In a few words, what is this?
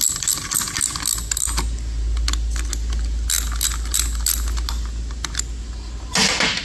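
hydraulic pump parts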